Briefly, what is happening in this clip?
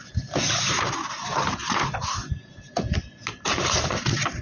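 Paper pages of a soft-cover book rustling as they are turned by hand, in several short bursts with small clicks between.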